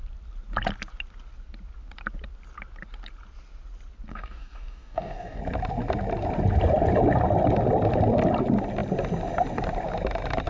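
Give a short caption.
Scuba diving heard through an underwater camera housing.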